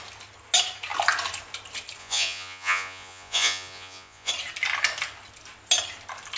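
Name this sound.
spoon stirring pot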